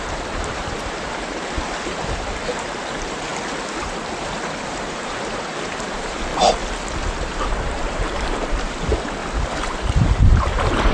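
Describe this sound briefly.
Creek water rushing through a shallow riffle, a steady wash of noise.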